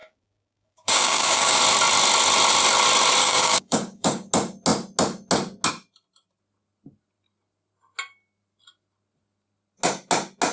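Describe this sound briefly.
Light clicks of small metal parts being handled.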